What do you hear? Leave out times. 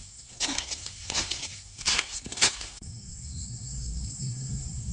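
Insects chirring in a steady high drone.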